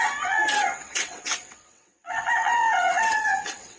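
A rooster crowing twice: one long crow ending about a second in, and another from a little past the middle to near the end.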